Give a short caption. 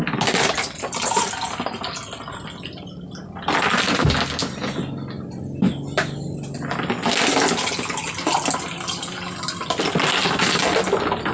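Water poured from a plastic jug into cups in several short pours, with spoons clinking and scraping on plates and bowls between them.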